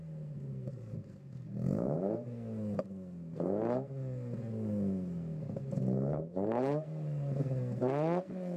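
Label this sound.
car exhaust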